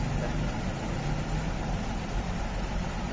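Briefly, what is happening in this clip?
Vehicle engine running at low speed, heard from inside the cab while it creeps in stop-and-go traffic.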